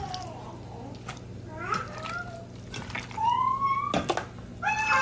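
Raw chicken pieces being handled and dropped into stainless steel dog bowls: soft wet squelching with a metal clink about three and a half seconds in. Near the end a long, high, wavering whine begins.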